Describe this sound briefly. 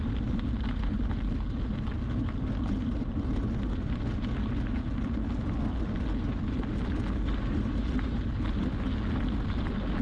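Bicycle tyres rolling steadily over a gravel trail, the crunch and crackle of the gravel under a heavy, constant wind rumble on the microphone.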